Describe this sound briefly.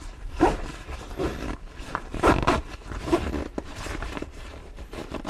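Zipper on a nylon backpack pocket being worked closed in short, uneven pulls, with fabric rustling, as a raincoat is forced into a tightly packed pocket.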